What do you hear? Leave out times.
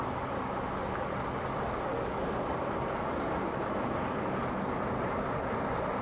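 Heavy truck diesel engines and hydraulic machinery running steadily, with a low rumble and a steady hum. The sound shifts abruptly a few times.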